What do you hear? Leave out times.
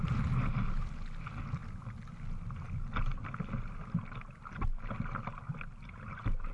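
Kayak being paddled through surf: water rushing and splashing against the hull and the bow-mounted camera.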